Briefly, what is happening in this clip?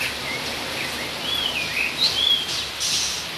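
Small birds chirping in short, scattered, rising and falling calls, with a few lower sliding notes, over the steady hiss of rain.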